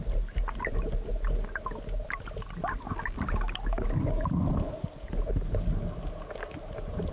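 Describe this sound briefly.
Underwater sound picked up through an action camera's waterproof housing: a muffled low rumble of moving water with a faint steady hum and scattered clicks and knocks.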